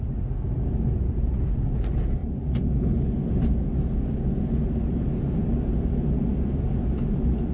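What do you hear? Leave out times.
Chevrolet Colorado Z71 pickup driving on a gravel road, heard from inside the cab: a steady low rumble of engine and tyres on gravel, with a few brief sharp knocks.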